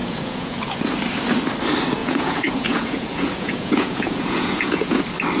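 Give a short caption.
A person biting into and chewing a glazed McDonald's cookies and cream pie: quiet, irregular wet mouth clicks and smacks.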